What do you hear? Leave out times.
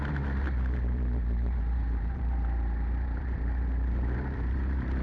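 Go-kart engine heard from a camera mounted on the kart, loud, with the revs rising and falling repeatedly as the kart laps the circuit.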